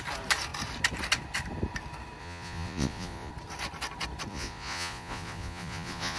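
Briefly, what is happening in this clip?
A ready-mix concrete truck's engine running while wet concrete is worked into a slab form.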